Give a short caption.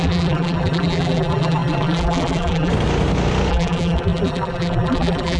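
F400 kart's four-stroke engine heard from onboard, running hard down the straights.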